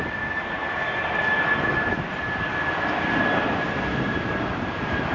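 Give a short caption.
Airbus A319 jet engines at takeoff thrust during the takeoff roll: a steady rush with a high whine that drops slightly in pitch as the airliner passes.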